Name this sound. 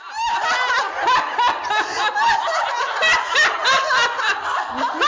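laughter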